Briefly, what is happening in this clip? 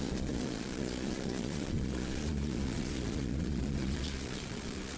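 Rolling thunder over steady rain.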